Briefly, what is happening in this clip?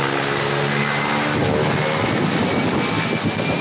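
Turboprop engine and propeller of a Thrush S2R-T34 Turbo Thrush crop-duster running as the plane taxis away: a steady propeller drone under a thin turbine whine that slowly rises in pitch.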